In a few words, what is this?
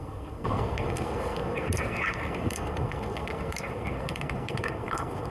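caulking gun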